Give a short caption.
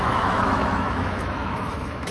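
Motor vehicle noise: a steady low engine hum.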